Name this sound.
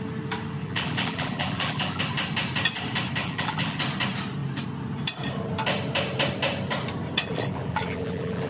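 knocking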